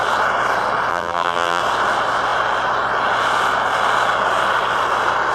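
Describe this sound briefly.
Gas torch flame running with a steady hiss as it heats body lead on a steel panel.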